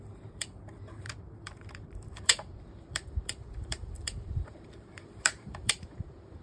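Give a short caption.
Irregular sharp clicks and knocks from hands working the controls of a Poulan 2000 chainsaw.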